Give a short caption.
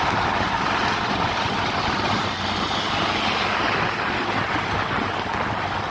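Road and wind noise from a moving vehicle carrying the recording.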